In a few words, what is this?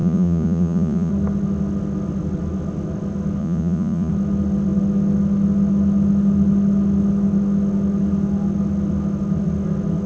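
ship engine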